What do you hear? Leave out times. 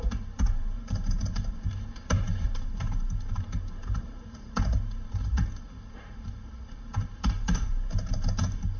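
Typing on a computer keyboard: irregular runs of keystrokes with short pauses, some keys struck harder than others.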